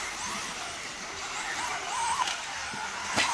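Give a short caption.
Electric 1/10 off-road RC buggies racing on a dirt track: motor whine rising and falling with the throttle over a hiss of tyres on dirt, with several sharp clicks and knocks scattered through.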